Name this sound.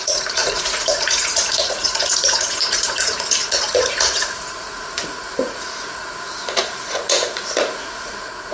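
pouring liquid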